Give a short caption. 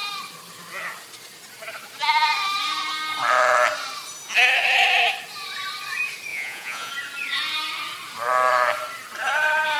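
A flock of goats bleating, many wavering calls overlapping and coming again and again throughout.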